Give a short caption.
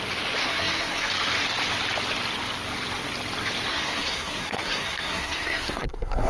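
Underwater lake ambience picked up by a submerged waterproof camera: a steady hiss of moving water with scattered faint ticks and crackles.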